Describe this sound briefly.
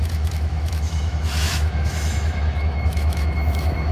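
Train rolling past at close range: a deep steady rumble with rapid wheel clatter and a thin high tone held over it. The sound grows louder.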